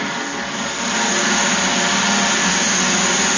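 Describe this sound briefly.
Loud rushing noise with a low drone beneath it in a soundscape track.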